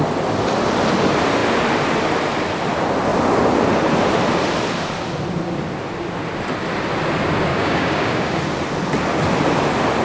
淺水灣, 三芝區, New Taipei City - Big Wave
Big Wave, Sound of the waves
Zoom H2n MS+H6 XY